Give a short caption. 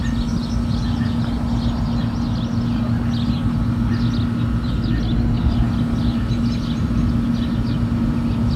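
Many birds chirping in quick short calls throughout.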